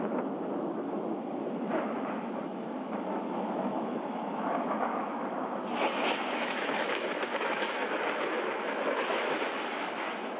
Soundscapes > Nature
Thunder & Lightning Storm
Field Recording of severe weather, thunder & Lightning.
Rain, Lightning, Field-recording, Storm, Thunder-storm, Weather